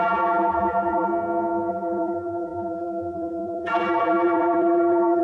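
A large bell tolling, struck twice about four seconds apart, each stroke ringing on and slowly fading.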